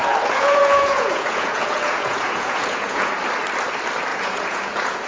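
Applause: dense, steady clapping that slowly fades toward the end, with a few gliding pitched cries in the first second.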